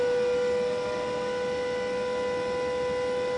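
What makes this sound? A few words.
hydraulic pump motor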